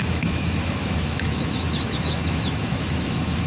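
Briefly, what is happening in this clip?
Outdoor ambience: a steady low rumble with small bird chirps.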